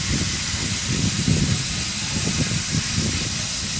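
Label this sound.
garden hose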